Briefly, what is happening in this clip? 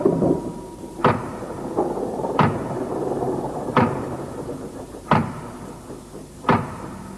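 Percussive soundtrack.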